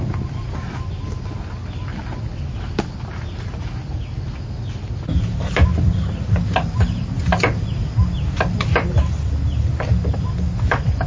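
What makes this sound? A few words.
chopping knife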